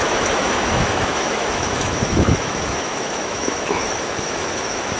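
A dog chewing and tearing at cane grass, the stalks rustling, with a steady high cricket trill behind.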